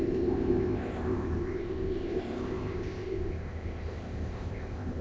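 Z 20500 double-deck RER electric train moving alongside the platform: a low rumble of the train rolling, with a steady electrical hum that fades out a little past halfway.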